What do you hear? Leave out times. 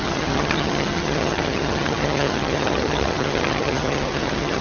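Steady rain.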